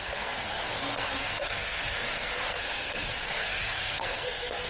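Vegetables sizzling in a metal wok while a ladle stirs them, with several sharp knocks and scrapes of the ladle against the pan over a steady frying hiss.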